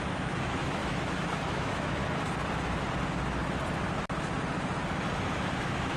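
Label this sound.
ambient noise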